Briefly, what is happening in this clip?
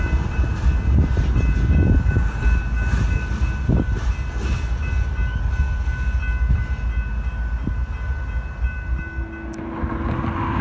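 Diesel freight locomotive rolling slowly through a road grade crossing with one tank car, a heavy rumble with wind buffeting the microphone.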